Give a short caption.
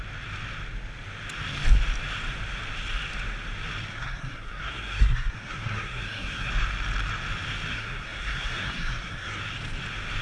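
Mountain bike rolling fast down a dirt forest trail, heard from a helmet camera.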